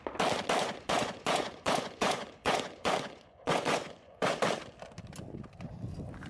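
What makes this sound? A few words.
gunshot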